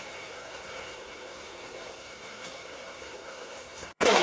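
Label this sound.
stream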